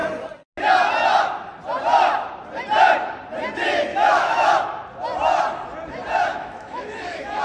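Stadium crowd chanting together, shouting in a steady rhythm of about one shout a second. The sound drops out for a moment about half a second in.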